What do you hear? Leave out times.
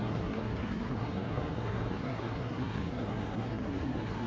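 Quadcopter drone's motors and propellers humming with a steady pitched whine and its overtones over a rushing noise.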